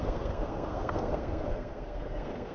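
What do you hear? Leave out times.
Single-cylinder Yamaha FZ motorcycle engine running steadily at low speed on a rough dirt road, picked up by a camera on the bike.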